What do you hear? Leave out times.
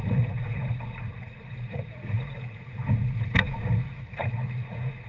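Water rushing along and slapping irregularly against the hull of a Mercury-class sailboat under sail, with a continuous low rumble of water and wind at the deck-level microphone.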